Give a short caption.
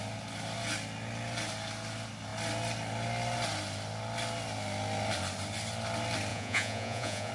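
Backpack brush cutters running, their engine pitch wavering up and down as the blades cut through grass and undergrowth, with frequent short ticks of the blades striking vegetation.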